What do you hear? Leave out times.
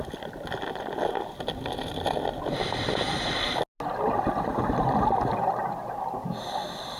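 Scuba diver breathing through a regulator underwater.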